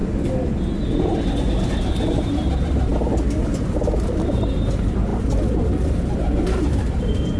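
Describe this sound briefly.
Several white domestic pigeons cooing, low wavering coos following one another and overlapping.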